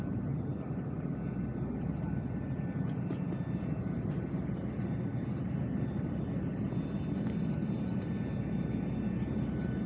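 Steady airport apron drone from a parked Boeing 737-800 and its ground equipment: an even low rumble with faint thin whining tones held above it.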